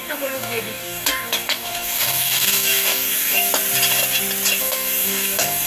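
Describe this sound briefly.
Onion and spice paste frying in oil in a karahi, with a metal spatula stirring and scraping and several sharp clicks against the pan.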